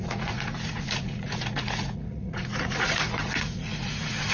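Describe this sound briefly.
A sheet of paper rustling and crinkling as it is handled, in irregular bursts.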